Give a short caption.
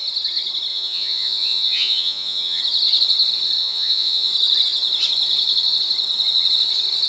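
Loud, steady, high-pitched drone of insects in the forest canopy, with many short, falling bird chirps scattered through it.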